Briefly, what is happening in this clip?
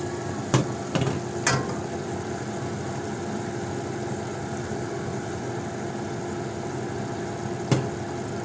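Steady motor hum, with a handful of sharp clinks and taps of a spatula against a wok of simmering beans.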